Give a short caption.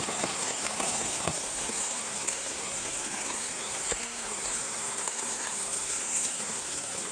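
Steady heavy rain falling, with many sharp taps of drops landing close by.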